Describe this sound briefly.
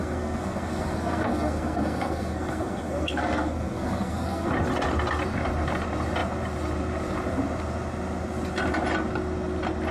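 Tata Hitachi 220 excavator's diesel engine running steadily as it digs.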